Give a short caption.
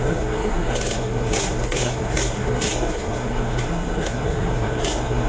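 Screwdriver driving self-tapping screws into a plastic RC gearbox housing.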